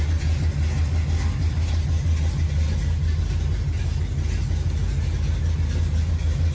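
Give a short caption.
Chevrolet 454 big-block V8 idling steadily with a deep, even rumble.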